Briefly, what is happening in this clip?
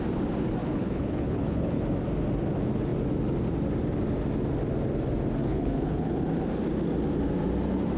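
A go-kart's engine running under the driver, its pitch rising and falling again and again as the kart speeds up down the straights and slows for the corners.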